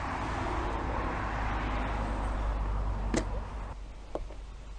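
Clothing rubbing and rustling against a body-worn camera's microphone, dying down about four seconds in, with a sharp click shortly before.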